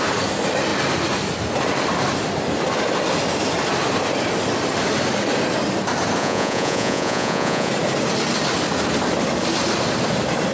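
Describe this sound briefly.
Double-stack intermodal freight train's well cars rolling past close by: a loud, steady clatter of steel wheels on the rails.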